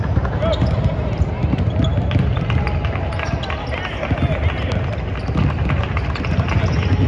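Several basketballs being dribbled at once on a hardwood court, a busy, irregular patter of bounces during a ball-handling drill, with voices talking in the background.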